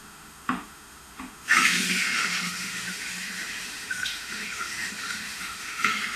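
Hot sugar water poured from a pot into a winemaking primary fermenter: a steady splashing pour that starts suddenly about one and a half seconds in, after a single knock about half a second in.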